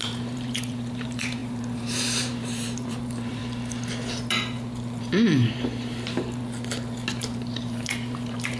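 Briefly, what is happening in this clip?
Close-miked chewing of soft red snapper flesh and cabbage, with wet mouth clicks and lip smacks and now and then a light tap of the fork, over a steady low electrical hum.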